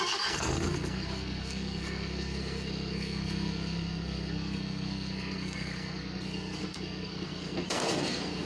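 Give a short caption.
Maruti Suzuki Alto's three-cylinder engine idling steadily, with a balloon stretched over its exhaust pipe being blown up by the exhaust.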